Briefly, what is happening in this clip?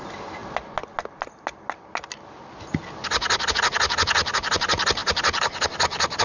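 A knife blade scraping a resinous fatwood stick against a wooden stump in quick, rhythmic strokes, working it into fine tinder shavings.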